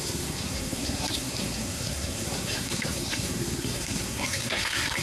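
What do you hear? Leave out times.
Hands sloshing and splashing in shallow muddy water while feeling through the mud for fish.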